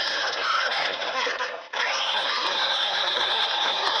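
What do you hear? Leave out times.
LaTrax Teton electric RC truck driving over dirt, leaves and gravel, heard from a camera riding on it: the motor and gears whine, rising and falling in pitch with the throttle, over loud noise from the chassis and tyres.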